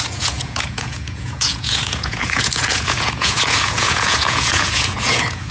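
Paper dollar bills and the clear plastic pockets of a cash-envelope binder rustling and crinkling as they are handled, with irregular small clicks; near the end the binder's plastic pages are flipped.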